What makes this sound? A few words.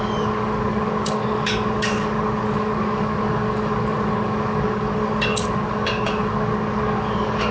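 angle grinder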